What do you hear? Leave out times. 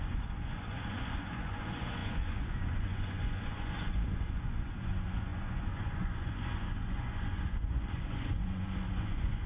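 Kubota DC108X combine harvester's diesel engine running steadily at working speed, a constant hum with a loud rushing noise over it.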